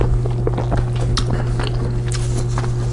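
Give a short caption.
Close-miked chewing of a big mouthful of cheesy spaghetti with pepperoni: irregular wet mouth clicks and smacks. A steady low hum runs underneath.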